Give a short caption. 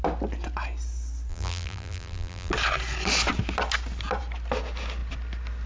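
Handling noise: knocks, clicks and scrapes as a glass of water and the camera are set down on a wooden table.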